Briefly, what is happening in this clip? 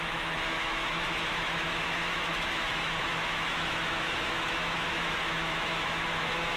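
Steady loud hiss with a low, unchanging hum running through it, carried on the analog FPV video link's audio as it reaches the ground receiver.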